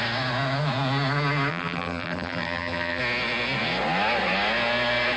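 Motocross dirt bike engine revving hard as it is ridden, its pitch climbing and dropping again and again.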